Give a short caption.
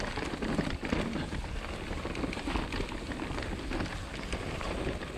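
Mountain bike descending a dirt forest trail.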